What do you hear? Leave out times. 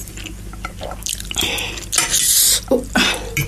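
Close-miked eating of spicy instant ramen noodles: wet chewing and slurping of noodles, with short clicks and clinks of a metal fork against the plate. A steady low hum runs underneath.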